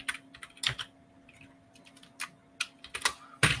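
Typing on a computer keyboard: a string of irregular key clicks, with a pause of about a second in the middle.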